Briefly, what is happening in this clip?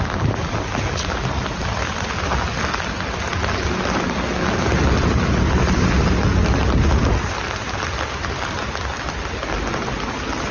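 Steady rain falling on wet city pavement, an even hiss.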